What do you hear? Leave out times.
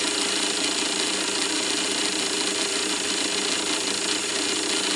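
Reefbot automatic reef-aquarium water tester's small motors running with a steady electric whine.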